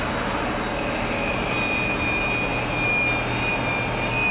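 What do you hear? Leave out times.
Street traffic: vans and lorries idling and creeping along a narrow, congested street, a steady hum of engines and road noise.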